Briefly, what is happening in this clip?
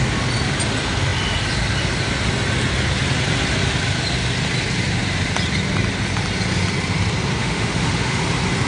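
Street traffic: a steady, loud rumble of passing motorbike and car engines, with no single vehicle standing out.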